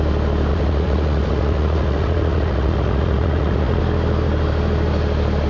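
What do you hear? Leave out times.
Steady, heavy diesel drone of a John Deere self-propelled forage harvester chopping corn for silage, together with the truck running alongside it as it is filled, with a strong low hum.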